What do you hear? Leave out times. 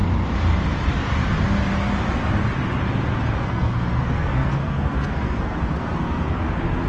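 City street traffic.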